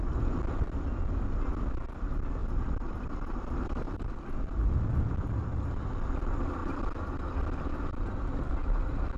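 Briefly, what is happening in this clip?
High-speed mobility scooter riding over a rough park road.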